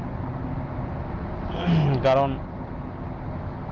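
A steady rushing background noise, continuous under a pause in a man's talk, with one short voiced sound from him about two seconds in.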